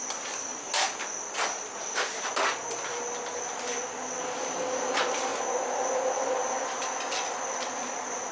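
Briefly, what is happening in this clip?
Scattered light clicks and knocks of a compound bow, arrow and release aid being handled and set up, over a steady high-pitched whine.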